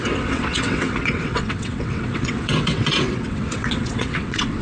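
A person chewing a bite of shelf-stable pouch roast beef, with soft wet mouth sounds and a couple of sharp clicks about two and a half seconds in.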